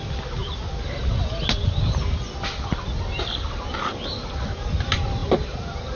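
A metal ladle stirring thick khichuri in an aluminium pot, knocking sharply against the pot a few times, the loudest knock about one and a half seconds in. Birds call in the background over a low rumble.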